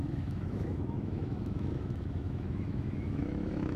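Yamaha WR450 supermoto's single-cylinder four-stroke engine running steadily as the bike is ridden, its pitch rising a little about three seconds in.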